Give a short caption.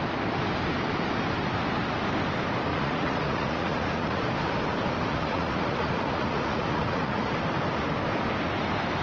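Steady, unbroken rushing of Victoria Falls and the Zambezi River churning in the gorge below.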